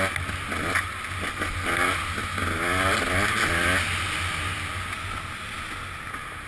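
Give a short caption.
KTM dirt bike engine revving up and down again and again under throttle while being ridden, heard from a helmet-mounted camera with wind noise.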